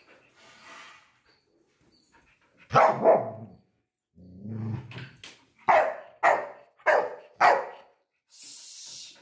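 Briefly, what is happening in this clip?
Golden retriever barking.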